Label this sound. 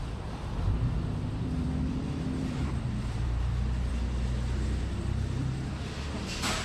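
traffic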